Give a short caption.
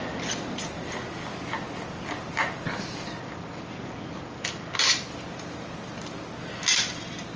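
Light metallic clicks, taps and scrapes of a perforated steel hard-drive cage being handled and worked with a screwdriver.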